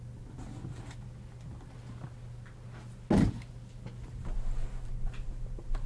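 Cardboard hobby boxes being handled on a table: a single sharp thump a little past halfway, then a light rustling and shuffling of the boxes being shifted, over a faint steady hum.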